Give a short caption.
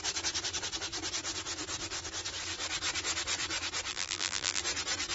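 Hand sanding a thin wooden pickguard's edge: a sanding block rubbed quickly back and forth in rapid strokes.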